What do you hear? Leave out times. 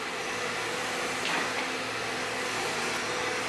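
Liebherr R926 compact excavator running, a steady engine and hydraulic drone whose whine shifts in pitch as the boom and tiltrotator bucket move.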